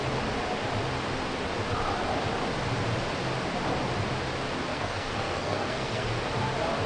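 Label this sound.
outdoor ambience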